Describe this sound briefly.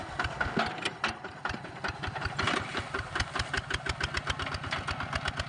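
Single-cylinder diesel engine of a Kubota RT-series walking tractor chugging steadily with rapid, even firing pulses while working a field.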